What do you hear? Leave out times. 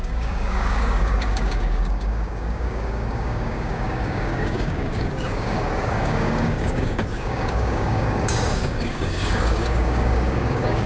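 Heavy truck driving, heard from inside its cab.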